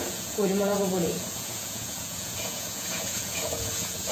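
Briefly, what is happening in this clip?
Wet onion-and-chilli masala sizzling in a wide metal pan while a wooden spatula stirs it, with light scraping against the pan.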